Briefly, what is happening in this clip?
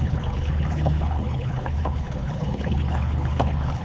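Electric trolling motor running as it pushes a small round boat, a steady low hum, with water splashing and gurgling against the hull.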